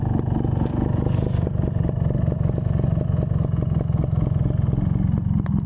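Trials motorcycle engine running at low revs, with an even beat of sharp pulses about six or seven a second.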